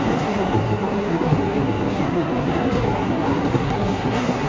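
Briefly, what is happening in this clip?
A New York City subway Q train running through a tunnel, heard from inside the front car: a steady, loud rumble of wheels on rails. A few sharp clicks of wheels over the track come in the later part.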